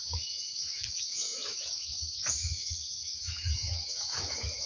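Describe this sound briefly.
Steady high-pitched chorus of insects, with irregular low thuds and a few clicks from footsteps through the undergrowth.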